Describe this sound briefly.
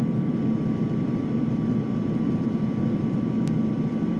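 Jet airliner cabin noise while descending to land: a steady roar of engines and rushing air heard from inside the cabin, with a low hum and a thin high whine running through it.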